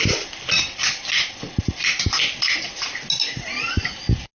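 Metal spoon clinking and tapping against a ceramic bowl of halo-halo, in irregular sharp clinks. The sound cuts out completely for a moment near the end.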